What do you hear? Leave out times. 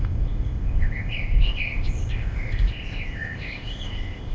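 Small birds chirping and twittering continuously in many short, quick notes, over a low rumble of wind or handling noise on the microphone.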